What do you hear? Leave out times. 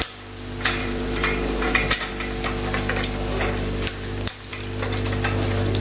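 Irregular clicks and clinks of metal lamp parts being handled and twisted apart: the pull-chain socket, its swinging ball chain and the metal stem. A steady low hum runs underneath.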